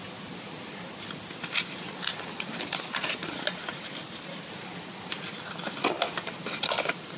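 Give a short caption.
Pleated paper fan sections being handled and pressed together.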